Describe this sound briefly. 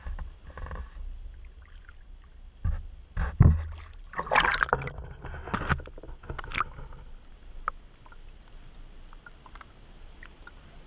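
Water sloshing and splashing as a carp is let go into a river, heard partly from underwater: a muffled, low gurgling wash with several sharp knocks.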